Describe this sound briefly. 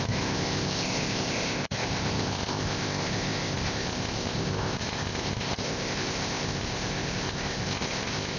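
Loud, steady wind rush buffeting the microphone of a moving vehicle at road speed, with a low engine hum beneath it and a few brief pops from the gusts.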